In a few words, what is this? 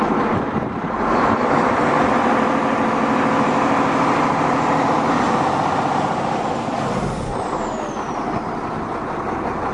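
semi truck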